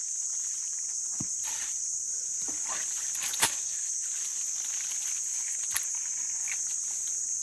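Steady high-pitched chorus of crickets, with a few scattered knocks and rustles; the sharpest knock comes a little under four seconds in.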